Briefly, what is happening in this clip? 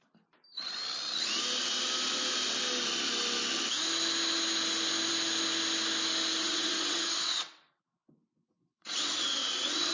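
DeWalt 18V cordless drill boring holes into a solid oak block, in four long runs with short pauses between them.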